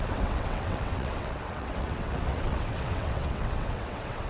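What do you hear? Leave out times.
Steady wind buffeting the microphone: an uneven low rumble with an even hiss above it.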